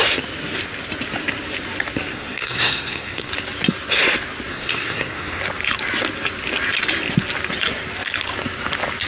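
A person eating rice and chicken by hand, chewing with irregular wet mouth clicks and smacks.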